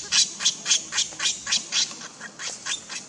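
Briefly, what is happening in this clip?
Baby macaque crying.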